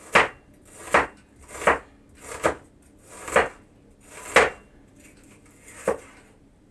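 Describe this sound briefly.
Kitchen knife slicing an onion on a wooden cutting board.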